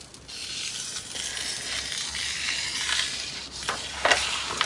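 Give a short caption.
Plastic cover film being peeled off the sticky adhesive of a diamond painting canvas.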